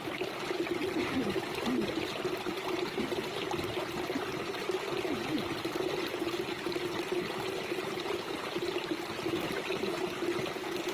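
Spring water pouring steadily from a plastic pipe outlet onto stones and into a shallow rocky stream.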